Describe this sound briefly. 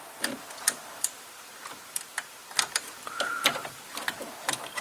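Small screwdriver working the screw terminals of a CNC breakout board while wires are handled, making irregular light clicks and ticks.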